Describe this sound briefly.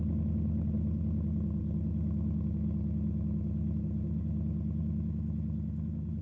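Cold start of a Ford F-150's 5.0 V8 through a Magnaflow muffler with the resonator deleted: a brief crank.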